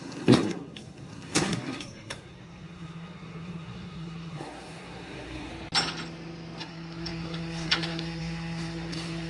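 A few sharp metal clanks, then a tilt-and-load flatbed tow truck running with a steady hum that grows louder about four and a half seconds in.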